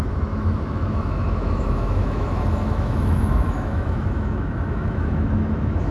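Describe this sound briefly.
Steady low rumble of a car driving on a city street, heard from inside the cabin: engine and tyre noise at an even level.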